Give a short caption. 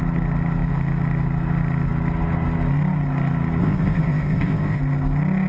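A small motor running steadily at a near-constant pitch, with a few brief wobbles in pitch and a few short clicks.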